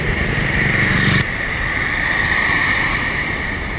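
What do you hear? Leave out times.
A car passing on the road.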